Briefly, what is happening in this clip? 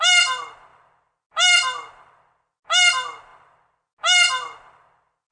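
Peacock calling.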